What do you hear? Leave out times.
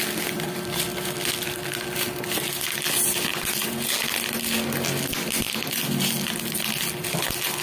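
Plastic bubble wrap crinkling and crackling as it is handled and unwrapped from around a squeeze tube.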